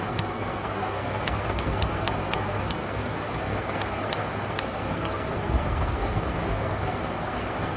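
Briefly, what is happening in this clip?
Computer mouse clicking many times at an irregular pace, sometimes in quick pairs, as short smudge-tool strokes are made, over a steady background hum.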